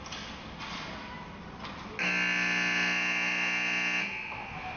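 Ice rink's scoreboard buzzer sounding once, a steady, harsh buzz of about two seconds that starts and stops abruptly.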